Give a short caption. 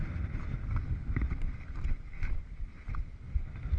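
Wind buffeting a body-worn action camera's microphone: an uneven, gusty rumble. Scattered light clicks and scuffs run through it, from boots stepping over summit rock.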